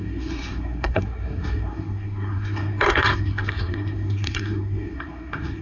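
Small clicks and handling noise from a smartwatch and its magnetic charging cable being handled, the loudest a quick cluster of clicks a little under three seconds in. A steady low hum runs underneath.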